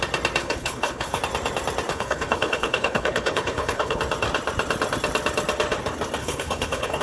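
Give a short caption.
Hydraulic breaker (hoe ram) on a Caterpillar 314 excavator hammering ledge rock.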